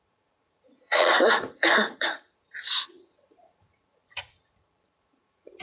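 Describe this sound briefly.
A woman coughing into her hand.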